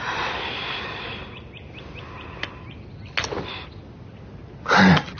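A fresh cucumber broken by hand: a single sharp crack about three seconds in, then a louder crunching snap near the end, after a soft breathy exhale at the start.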